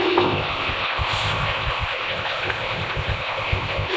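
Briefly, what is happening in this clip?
Heavy diesel truck pulling a loaded tipper semi-trailer up the ramp into a ferry's vehicle deck, its engine running at low revs.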